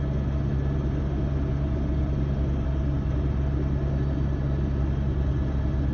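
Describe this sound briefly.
Helicopter rotor and engine noise heard from inside the cabin: a loud, unchanging drone with several steady humming tones, heaviest in the bass.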